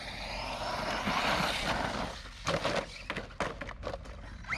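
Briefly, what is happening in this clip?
Redcat Camo TT Pro RC trophy truck running on a 3S LiPo: its brushless electric motor whines, rising and falling in pitch again and again as it speeds up and slows over the dirt jumps. Sharp knocks come in between.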